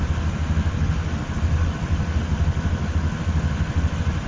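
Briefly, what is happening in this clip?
Boom lift engine running at a steady idle, a constant low hum that does not change speed.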